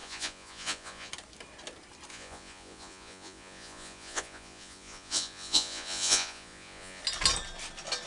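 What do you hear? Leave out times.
Dog eating dry kibble from a stainless steel bowl: irregular crunching, with kibble clinking against the metal bowl in scattered bursts and quiet gaps between.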